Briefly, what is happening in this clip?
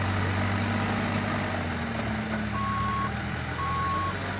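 Heavy construction machinery engines running and revving, their pitch rising and falling several times.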